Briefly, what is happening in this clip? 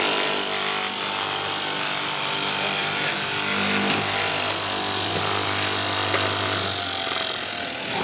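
Electric straight-knife cloth cutting machine running as its blade cuts through a stack of lycra fabric layers, with a steady motor hum.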